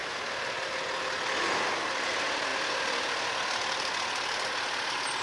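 Heavy trucks (a tow truck and a service truck) running at low speed as they move slowly past; a steady engine and road noise with a faint steady whine.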